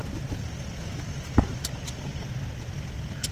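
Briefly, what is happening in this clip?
Light handling clicks from hand beadwork, with needle and beads being stitched into net fabric: two sharp clicks.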